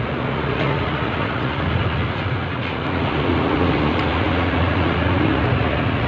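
Steady low hum and hiss of background noise, with a few faint clicks as parts of a copier fixing unit are handled and fitted.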